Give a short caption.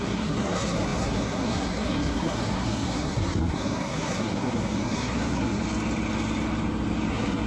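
Self-propelled forage harvester and tractor running steadily as the harvester chops maize for silage: a loud, even engine drone with a steady hum.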